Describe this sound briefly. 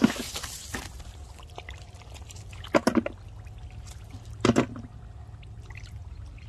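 Splashing and sloshing in shallow muddy water as a person wades and gropes by hand for mud snails.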